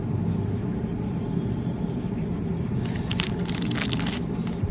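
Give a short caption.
Mazda CX-9's V6 engine idling steadily.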